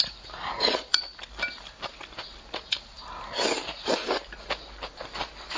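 Noodles slurped up from a bowl of sesame-paste broth, twice, about half a second in and again about three and a half seconds in, over steady wet chewing and mouth clicks. Light clinks of chopsticks against the bowl.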